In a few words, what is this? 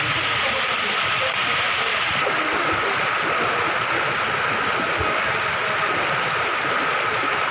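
floodwater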